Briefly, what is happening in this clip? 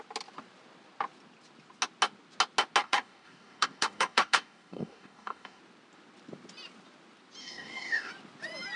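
Hammer blows on metal, most likely driving nails into boat timber, in quick runs of two to six ringing strikes.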